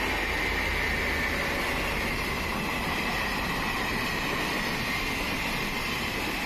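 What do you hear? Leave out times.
Short freight train hauled by a diesel-electric locomotive passing on the rails.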